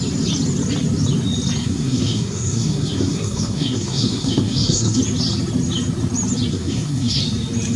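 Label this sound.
bird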